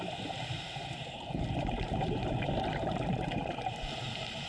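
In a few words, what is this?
scuba bubbles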